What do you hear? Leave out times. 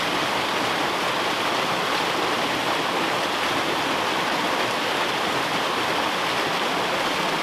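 Small waterfall splashing into a rocky pool: a steady, even rush of falling water.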